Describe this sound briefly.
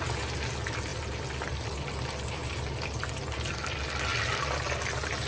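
Hot oil in a pot sizzling and bubbling as wet potato chips are lowered into it with a wire spider strainer.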